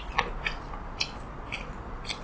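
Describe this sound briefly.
Close-up chewing of French fries.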